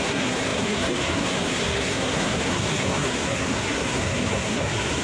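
Waterfall plunging onto rocks into its pool: a loud, steady rush of falling water that starts a moment in.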